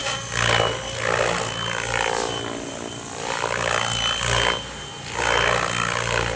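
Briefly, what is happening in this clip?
Mikado Logo 600SE electric RC helicopter in flight, its rotor blades buzzing over a high steady motor whine. The sound repeatedly swells and fades and sweeps up and down in pitch as the helicopter manoeuvres and passes.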